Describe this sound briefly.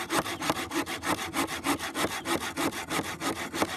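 A small hand saw cutting through a dry, barkless branch in quick, even back-and-forth strokes.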